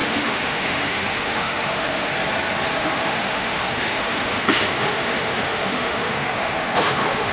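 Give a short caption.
Steady hiss of a street-food stall's kitchen around a dosa griddle.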